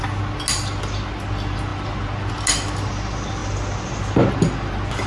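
Tableware clinking: two light, sharp clicks, then a louder double knock about four seconds in as a glass of iced coffee is set down on the wooden table.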